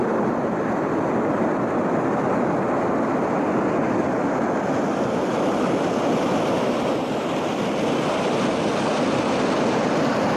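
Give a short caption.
Water rushing steadily down the stepped cascades and small weir drops of a stream, a continuous white-water noise with no break.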